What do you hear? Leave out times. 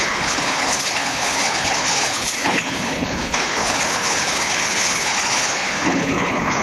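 Fully automatic chain link fence weaving machine running.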